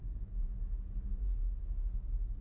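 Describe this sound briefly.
Steady low rumble of wind and road noise on a bike-mounted GoPro's microphone during a slow street ride.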